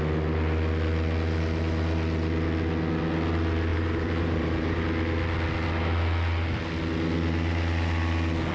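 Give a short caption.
Paramotor engine and propeller running at high power through the takeoff and climb.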